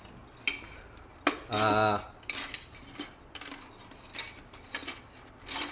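Loose metal airsoft gearbox springs clinking and rattling inside a plastic container as it is picked up and handled, a run of small clicks and knocks. A brief hum from a man's voice about one and a half seconds in.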